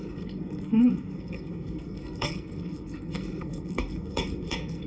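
Cutlery clinking against plates during a meal: a few sharp, separate clinks, most of them in the second half, over a low steady hum.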